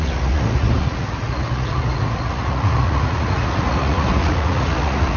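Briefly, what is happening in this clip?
Steady low rumble of road traffic.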